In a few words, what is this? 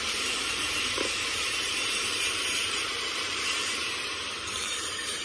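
hiss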